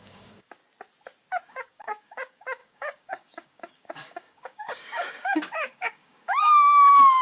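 Puppy giving short, quick whimpering yips, about three a second, then breaking into howls: two long howls that rise, hold and fall away in pitch.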